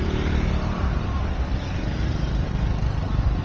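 Busy street traffic: a motor scooter passing close, over a steady rumble of traffic and faint background voices.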